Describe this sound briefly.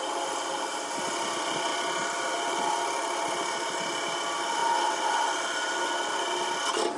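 A turning tool cutting into a large wood blank spinning on a wood lathe: a continuous rough scraping hiss as shavings peel off.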